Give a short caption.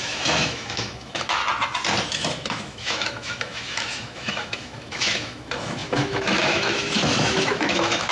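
People moving about a small room: scattered knocks, clatter and shuffling of chairs, tables and glasses being handled.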